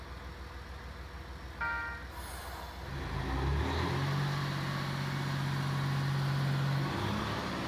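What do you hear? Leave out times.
JR Hokkaido H100 diesel-electric railcar pulling out of the station.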